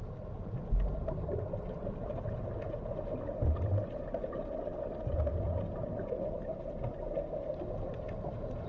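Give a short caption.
Underwater ambience of scuba diving: muffled rumbling and gurgling of divers' regulators and exhaled bubbles.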